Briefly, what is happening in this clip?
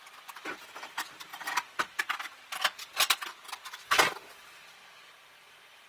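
Hard 3D-printed plastic airframe parts clicking and knocking as they are handled, fitted together and set down on a table, in irregular clusters of sharp clicks.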